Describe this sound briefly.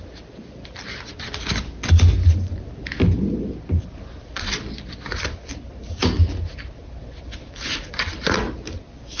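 Playing cards being flipped, dealt and laid down on a hard countertop: irregular light snaps and taps.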